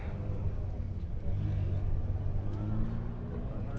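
A car engine idling steadily, with distant voices of people talking.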